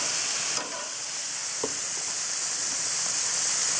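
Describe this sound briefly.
Steaks sizzling on the hot grates of a propane Weber Genesis gas grill as they are laid on one after another with metal tongs.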